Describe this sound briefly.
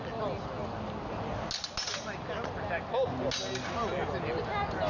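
Steel training swords clashing in a fencing bout.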